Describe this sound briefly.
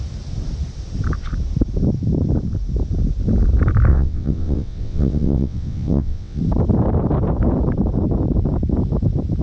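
Wind buffeting the microphone in gusts.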